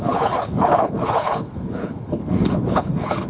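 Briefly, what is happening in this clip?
Sandpaper rubbed by hand over softwood planks in rapid back-and-forth strokes, knocking the sharp edges off the cut trenches.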